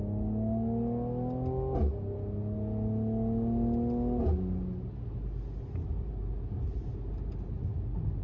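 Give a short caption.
Mercedes-AMG C43 accelerating through the gears, heard from inside the car. The engine and exhaust note climbs in pitch.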